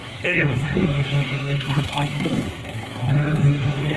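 People's voices over a steady low hum like an idling engine, which drops out for moments and returns. A short, high, pitched call sounds about half a second in.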